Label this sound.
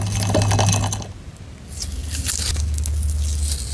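spray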